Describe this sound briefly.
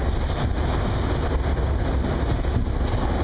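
New York City subway car running along the track, heard from inside the car: a loud, steady, deep rumble.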